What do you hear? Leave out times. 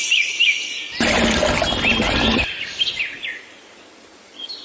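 Birds chirping and singing throughout.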